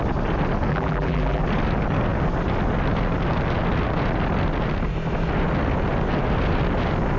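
Loud, steady wind buffeting the microphone of a camera on a moving vehicle, with a low engine and road rumble underneath.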